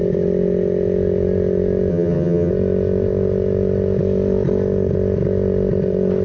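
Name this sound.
motorcycle engine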